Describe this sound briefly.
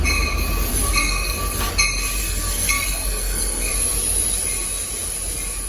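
MBTA commuter rail train rolling past on steel rails: a heavy low rumble with repeated brief high-pitched wheel squeals. It fades steadily as the train moves away.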